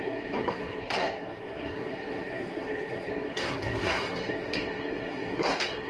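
Metal shotgun parts being handled over a tray during a petrol clean-up: a sharp knock about half a second in and another near the end, a few lighter clicks and a brief rustle in between, over a steady background hum.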